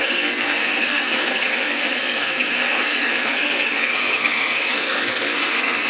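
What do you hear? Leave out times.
Handheld gas torch burning with a steady hiss while it heats a copper refrigerant pipe joint for brazing.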